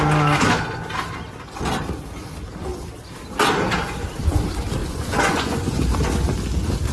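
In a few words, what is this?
sheep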